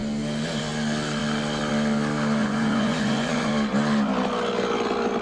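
Beta 50cc two-stroke minitrial motorcycle engine running at a steady pitch as the bike is ridden, with brief changes in revs about half a second in and again around two and a half to three and a half seconds in.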